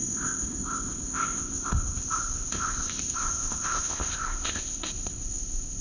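A crow cawing in a quick run of about ten short caws, roughly two a second, over a steady high insect drone. A single dull thump about two seconds in.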